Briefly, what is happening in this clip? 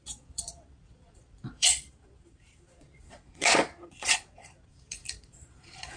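Plastic magnetic pin caddy being handled: about a dozen sharp, irregular clicks and clacks as pins and plastic parts knock together.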